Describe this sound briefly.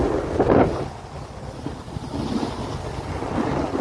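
Skis sliding and scraping over snow.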